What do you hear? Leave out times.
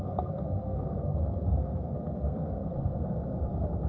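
Steady muffled underwater rumble heard through a submerged camera, with a few faint scattered ticks.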